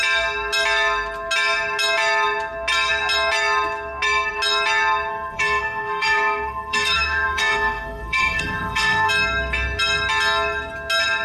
In the backyard of the church. Some pigeons building a nest in the tower and the church bells. In the end a car passing by in the nearby narrow road.
Vianden, St. Nikolaus, Tauben und Glocken
Im Hinterhof der Kirche. Einige Tauben bauen ihr Nest im Turm und die Kirchenglocken. Am Ende der Aufnahme fährt ein Auto auf der nahe gelegenen Straße vorbei.
Vianden, Saint-Nicolas, pigeons et cloches
Dans la cour arrière de l’église. Des pigeons construisent un nid dans le clocher et dans les cloches de l’église. A la fin, une voiture qui passe sur la route étroite proche.
Project - Klangraum Our - topographic field recordings, sound objects and social ambiences
Vianden, Luxembourg, 8 August 2011